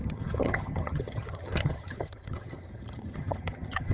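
Scattered small clicks, taps and rustles as hands handle a just-caught grouper and its hooked minnow lure.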